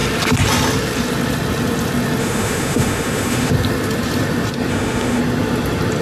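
Water boiling in a stainless steel pot as pig's trotters are put in from a mesh strainer: a loud splash under half a second in, then steady bubbling with a few light knocks of food and utensils against the pot.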